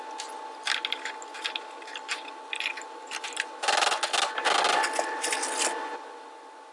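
Plastic splash pan and masonite bat being fitted onto a Shimpo Aspire tabletop potter's wheel: light scattered clicks and taps, with a few louder knocks about halfway through as the parts seat into place.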